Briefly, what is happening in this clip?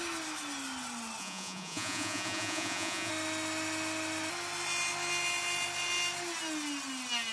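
Handheld electric plunge router running at full speed with a steady high whine while routing a handle slot in a wooden template. It winds down with a falling pitch, starts again at full speed.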